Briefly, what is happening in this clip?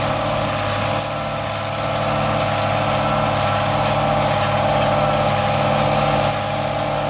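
Farm tractor engines running steadily in the hay field.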